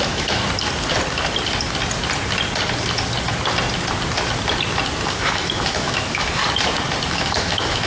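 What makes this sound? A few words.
clicks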